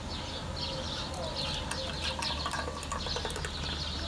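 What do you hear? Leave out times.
Many small birds chirping in a busy, irregular chatter throughout, over a steady low hum.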